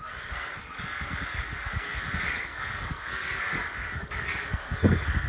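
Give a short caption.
Crows cawing continuously in the background, a steady chorus of calls.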